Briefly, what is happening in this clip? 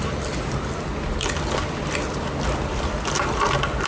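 Scattered light clicks and clinks over a low steady hum.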